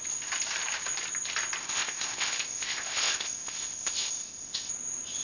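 Plastic wrapping rustling and crinkling, with light ticks, as a bundle of steel golf shafts is handled and sorted, over a faint steady high-pitched whine.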